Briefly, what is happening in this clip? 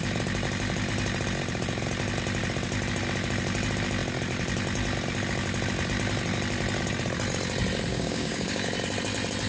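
Husqvarna 372XP two-stroke chainsaw, bored to 52 mm and fitted with a 272XP pop-up piston, running hard while cutting a log.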